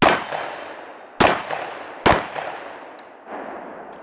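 Three shots from a Springfield Armory Hellcat 9mm micro-compact pistol, a little over a second apart, each followed by a fading echo. A faint high ping comes about three seconds in.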